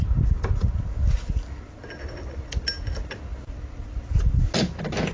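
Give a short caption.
A hex key and screws worked into the corners of a Sculpfun S30 laser engraver's metal frame: small metallic clicks and taps over dull handling knocks, with a few short light metallic rings.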